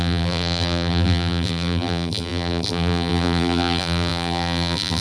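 Steady low engine rumble running in the background, with several short sharp clicks and clinks as seal rings are worked onto the steel piston of a hydraulic cylinder.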